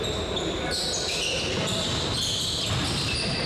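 Basketball game in a gym: a ball bouncing, short high sneaker squeaks and indistinct voices echoing in the hall.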